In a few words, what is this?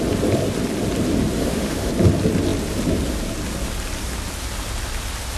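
thunderstorm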